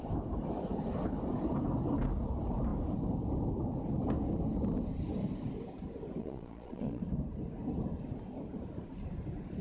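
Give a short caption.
Thunder.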